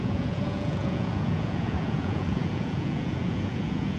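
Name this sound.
background rumble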